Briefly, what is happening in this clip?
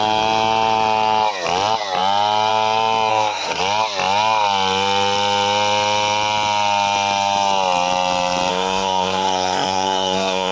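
Stihl 070 two-stroke chainsaw ripping lengthwise along a coconut palm trunk.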